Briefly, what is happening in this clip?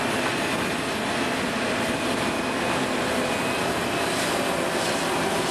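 Liebherr 974B hydraulic excavator at work: its large diesel engine runs steadily under load, with a whining tone over the engine noise.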